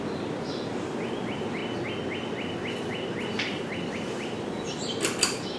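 52-inch Hunter Infiniti ceiling fan running on high: a steady rush of air from the blades. For a few seconds in the middle, a run of short rising high chirps comes about three a second, and a few sharp clicks come near the end.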